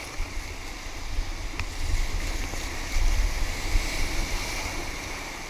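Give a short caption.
Rushing whitewater of a river rapid around an inflatable kayak, with wind rumbling on the microphone.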